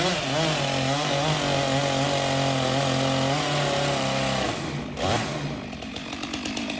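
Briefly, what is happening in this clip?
Stihl chainsaw running and cutting through a sycamore log. Its engine pitch dips and wavers as the chain bites.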